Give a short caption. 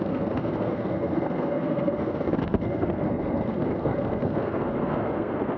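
A vehicle engine running at a steady speed under wind noise on the microphone.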